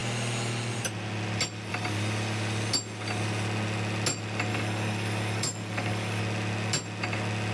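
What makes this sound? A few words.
hammer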